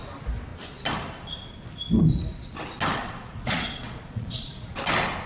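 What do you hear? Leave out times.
Squash rally.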